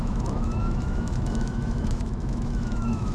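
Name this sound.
siren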